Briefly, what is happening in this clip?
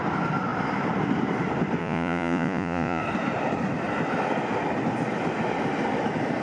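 Train rolling over a level crossing with a rumble of wheels on rail, while the crossing's warning bells ring steadily.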